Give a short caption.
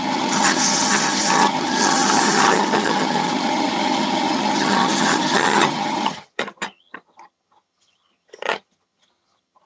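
Electric wood lathe running with a steady hum while a hand-held turning chisel cuts the spinning cherry-wood handle blank, giving repeated bursts of scraping as the tool bites and lifts.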